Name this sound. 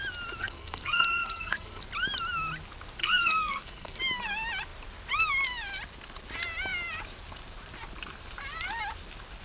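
puppy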